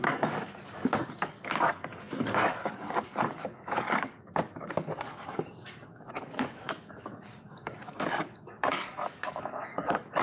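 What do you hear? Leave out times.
Fiberglass bumper being pried and pulled free of its fiberglass mold: irregular knocks, cracks and scraping as the cured part lets go of the mold.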